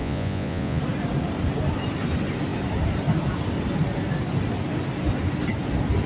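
Steel wheels squealing on rails: a thin, high-pitched squeal that comes three times, two short ones and then a longer one from about two-thirds of the way in, over a steady rumble of street traffic.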